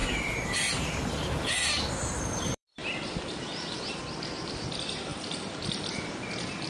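Three harsh, noisy calls about a second apart. Then, after a short gap, small songbirds chirping rapidly over a steady background hiss.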